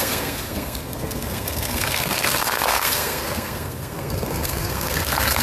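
Fountain water jets spraying and splashing into the pool, a rushing hiss that swells three times, about every three seconds.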